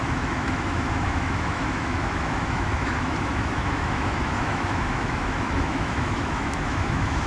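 Kis Wash commercial tumble dryer running on high heat: a steady rumble from the turning drum and fan, loaded with towels and dressing gowns.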